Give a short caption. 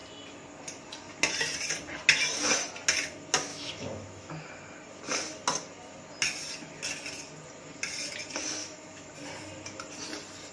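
Metal fork clinking and scraping against a stainless steel plate while gathering noodles.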